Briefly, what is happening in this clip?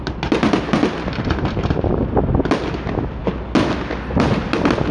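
Fireworks display.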